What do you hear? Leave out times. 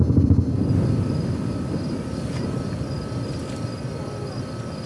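Grand finale of a distant fireworks show.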